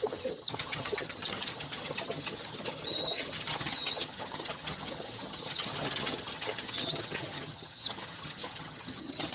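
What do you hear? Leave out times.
A crowded flock of domestic pigeons cooing continuously, with frequent wing flaps and scuffling as the birds jostle together.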